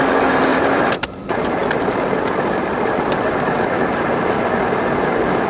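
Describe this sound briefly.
Metal lathe taking a skim cut across the face of an aluminium block to true it up: steady cutting noise from the tool and turning chuck as chips come off.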